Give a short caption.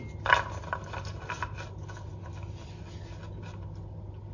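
Hands arranging food on a wooden board: light clicks and scrapes as cheese slices, walnuts and rye crispbread are set down.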